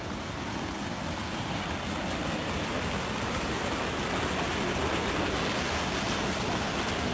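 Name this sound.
flowing water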